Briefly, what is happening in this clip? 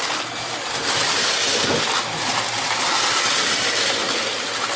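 Dirt Devil vacuum cleaner running, its brush roll crunching and rattling as it sucks up metal can pull tabs and small plastic bits from a rug. A few louder crunches stand out.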